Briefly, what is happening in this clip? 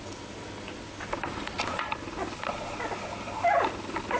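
Three-week-old Jack Russell Terrier puppies giving small squeaks and grunts as they play.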